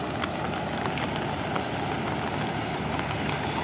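Steady rushing of fast-flowing floodwater, an even noise without pitch, cut off by a brief silent gap just before the end.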